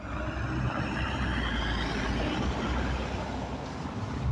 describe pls
Sound effects > Vehicles
car driving by
car, vehicle, driving